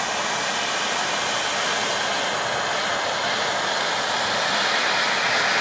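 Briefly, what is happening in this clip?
Gas torch flame hissing steadily beneath a wire-mesh trivet, firing powdered glass enamel onto copper pieces.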